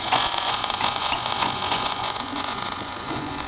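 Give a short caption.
1970 Tesla Dolly 3 transistor radio hissing with static and faint, garbled snatches of broadcast as its tuning wheel is turned between stations.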